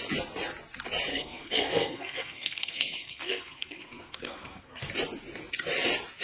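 Close-miked eating sounds, irregular chewing and mouth noises, mixed with the crinkle of a small plastic sachet being torn open and handled.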